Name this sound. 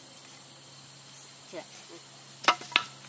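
wooden plank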